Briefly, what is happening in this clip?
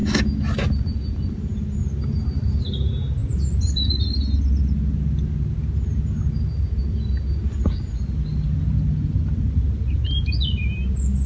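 Birds chirping here and there over a steady low background rumble.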